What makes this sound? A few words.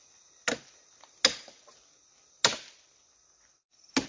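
chopping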